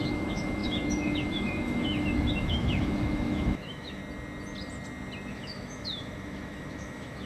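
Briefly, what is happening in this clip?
Steady electrical hum of a parked SBB EuroCity electric train, with small birds chirping throughout.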